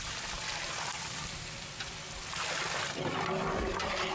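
Prawn-boiling water pouring from a steel bucket into a large pot of prawns frying in masala, a steady rushing gush. It turns more uneven with a few sharp clinks after about three seconds.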